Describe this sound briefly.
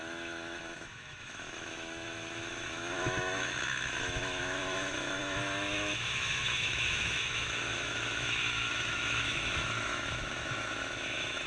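125cc two-stroke motocross bike engine at racing speed, heard close up with wind rushing over the microphone.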